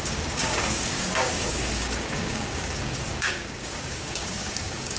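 Pork sizzling on a tabletop grill: a steady hiss sprinkled with small crackles, with one sharp click about three and a half seconds in.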